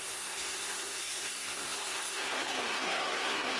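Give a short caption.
Gas cutting torch hissing steadily as its jet cuts a hole through metal plate.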